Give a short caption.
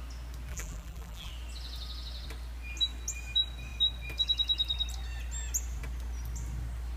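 Wild songbirds chirping and calling.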